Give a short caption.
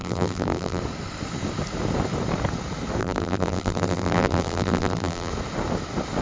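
Self-propelled forage harvester picking up and chopping grass for silage and blowing it into a tractor-drawn trailer running alongside.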